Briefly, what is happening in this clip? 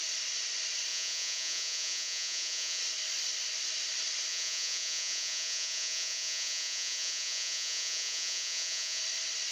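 Electric angle grinder running steadily, its disc grinding and shaping a small block of wood into a carved bird. The whine and rasp go on without a break.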